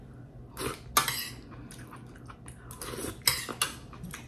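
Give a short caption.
Metal serving utensils clinking and scraping against a stainless steel sauté pan while pasta is lifted out into a bowl: about a dozen sharp clinks at irregular intervals.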